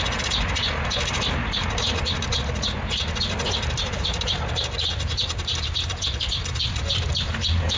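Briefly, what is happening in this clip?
A pointed metal tool scratching letters into the black coating of a javelin shaft.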